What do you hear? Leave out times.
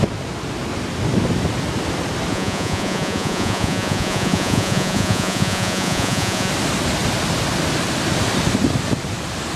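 Wahclella Falls on Tanner Creek: a loud, steady rush of falling and tumbling water.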